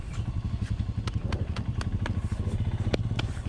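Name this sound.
motorcycle engine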